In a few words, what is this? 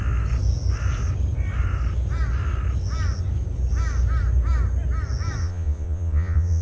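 crow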